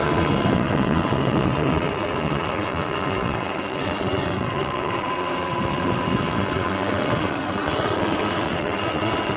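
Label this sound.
electric dirt bike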